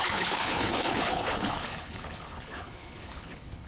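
A boxer dog splashing through shallow sea water, with a burst of irregular splashes in the first second and a half, then a faint steady wash of water.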